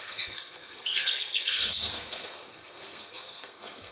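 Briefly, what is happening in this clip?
Budgerigars in a cage chirping.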